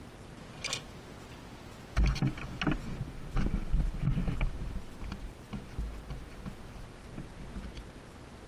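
Handling noise on a watchmaker's bench: a light click, then a cluster of sharp knocks and clicks over a low rumble, dying away into softer rumbling and faint ticks.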